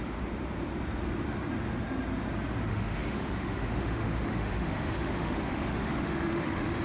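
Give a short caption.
Electric trolleybuses running in city traffic: a steady street-traffic drone with a trolleybus approaching.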